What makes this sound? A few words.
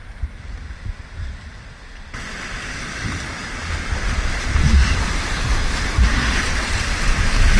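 river rapid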